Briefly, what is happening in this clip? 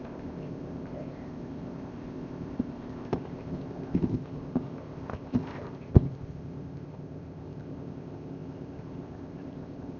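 Boat motor running steadily at a constant pitch while under way.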